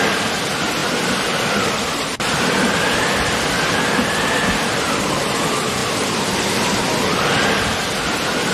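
Loud, steady rushing noise with a faint wavering tone above it that slowly rises and falls. The sound drops out briefly about two and a half seconds in.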